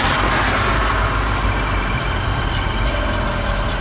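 Steady low rumble of vehicle engines and road traffic, heard from inside a car, with a swell of noise in the first second.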